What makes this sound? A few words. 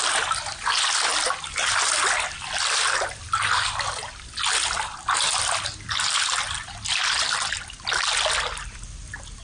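water splashing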